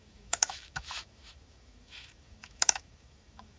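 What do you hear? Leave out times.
Sparse key presses on a computer keyboard: a few scattered clicks, several in quick pairs, over faint room tone.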